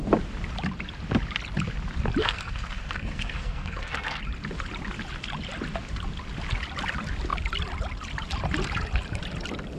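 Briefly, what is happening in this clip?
Water lapping against a kayak's hull with wind buffeting the microphone, and scattered light knocks and clicks of gear against the boat.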